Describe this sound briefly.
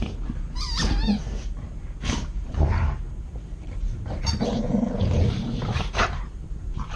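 Plush hedgehog squeaky toy squeaked over and over in quick runs of high, wavering squeaks as an Alaskan malamute and a pit bull tug at it, with the dogs' low play growling between the runs.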